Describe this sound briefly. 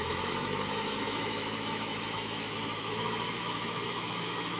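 Backhoe loader's diesel engine working under load as it grades soil with its front bucket.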